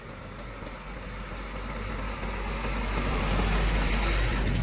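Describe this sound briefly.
A diesel dump truck approaches.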